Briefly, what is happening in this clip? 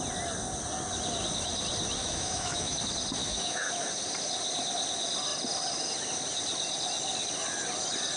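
Wild scrub ambience: a steady chorus of insects trilling in high pulsing bands, with scattered short bird chirps.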